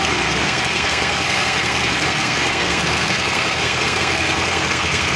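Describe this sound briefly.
Tilting-drum concrete mixer's engine running steadily, with the drum turning as it is loaded with gravel and sand.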